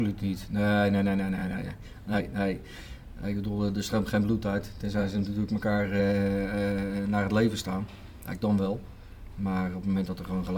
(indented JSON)
{
  "title": "Wijkagent Arthur is gespitst op geluiden",
  "date": "2011-09-09 15:30:00",
  "description": "Wijkagent Arthur vertelt over de geluiden van de Stevenshof en hoe hij luister als agent",
  "latitude": "52.15",
  "longitude": "4.45",
  "altitude": "1",
  "timezone": "Europe/Amsterdam"
}